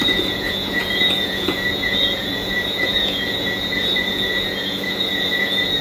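Crickets chirping steadily in the background, a fast, even trill, over a steady low hum.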